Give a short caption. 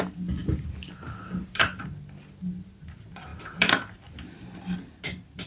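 Irregular small metallic clicks and ticks as a hand tool tightens the nuts on new RCA jacks in the steel rear panel of a 1966 Fender Vibrolux Reverb amplifier chassis.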